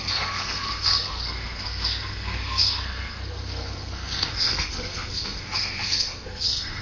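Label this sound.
dog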